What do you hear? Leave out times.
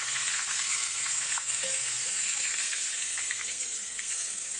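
Curry leaves frying in a large iron kadhai of hot oil.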